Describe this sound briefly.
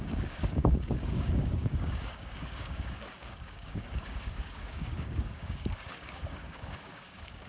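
Wind buffeting the microphone.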